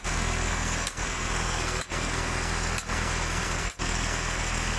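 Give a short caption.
Diesel engine of a horizontal directional drilling rig running steadily.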